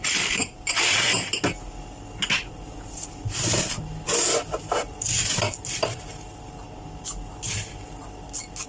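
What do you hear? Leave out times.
A plastic spoon scooping crushed butter-biscuit crumbs out of a ceramic dish and into small glass cups. It makes irregular short scrapes against the dish and taps and clinks on the glass.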